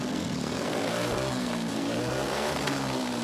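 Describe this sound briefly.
Vespa GTS 300's single-cylinder four-stroke engine revved from idle through an Arrow exhaust with the baffle removed: loud and ear-piercing, the pitch climbing, rising and falling a few times.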